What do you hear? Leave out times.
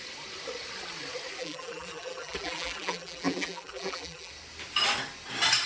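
Water running steadily.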